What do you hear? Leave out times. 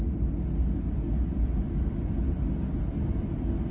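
Cabin noise of a Boeing 737-800 rolling on the runway after landing: a steady low rumble of its CFM56 engines and landing gear, heard from a window seat over the wing.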